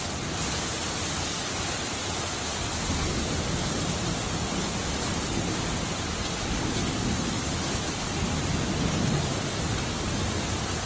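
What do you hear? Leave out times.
Heavy rain pouring steadily into a paved courtyard, a dense, even hiss. A deeper rumble swells up a few times underneath it.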